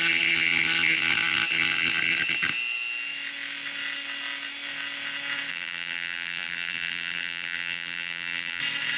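Dremel rotary tool with a carbide milling bit cutting metal from inside a piston to bring it down to its balance weight. It starts as a whine with grinding chatter, then about two and a half seconds in changes to a steadier, higher whine.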